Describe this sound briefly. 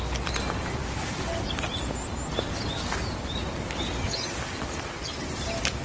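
Outdoor ambience of small birds chirping.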